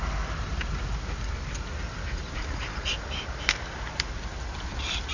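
Low, steady rumble of a loaded freight train's wheels on the rails as the train moves away, with a few sharp clicks. Birds give several short calls from about two and a half seconds in.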